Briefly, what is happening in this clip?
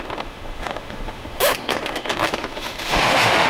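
Blue polyethylene tarp rustling and crinkling as it is pulled and hung on the side of a pop-up canopy, in several loud swells with quieter gaps between.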